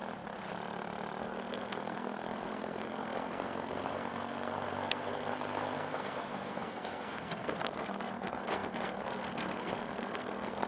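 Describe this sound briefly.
Briggs & Stratton Animal single-cylinder four-stroke kart engine running at racing speed. Its pitch falls and rises again several times, and there are a few sharp clicks.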